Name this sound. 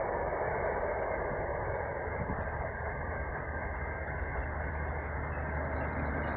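freight train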